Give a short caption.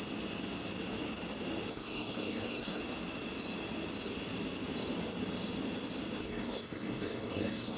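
A dense, steady chorus of night-singing insects, many calling at once in a high-pitched, finely pulsing trill.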